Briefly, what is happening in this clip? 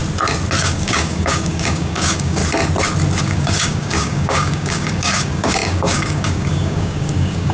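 A wooden spatula scraping and knocking against a nonstick pan as it stirs cashews and sugar in sizzling butter, caramelizing the nuts.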